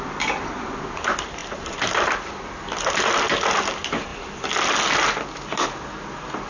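Window blind being drawn by its bead chain: the chain runs through the blind's mechanism in two longer rattling pulls, ending in a sharp click. A few short handling noises come before.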